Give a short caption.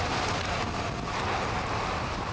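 Heavy diesel lorries with tipper trailers running slowly through town, with a steady low engine note.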